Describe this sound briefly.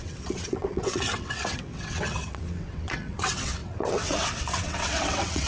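A metal scoop scraping and clinking as it works wet cement-and-gravel mix into a wooden multi-cavity tile mould, with irregular knocks and gritty scrapes.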